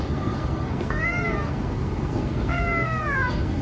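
Domestic cat meowing twice, two drawn-out calls: the first about a second in, rising then falling, the second near the three-second mark, sliding downward.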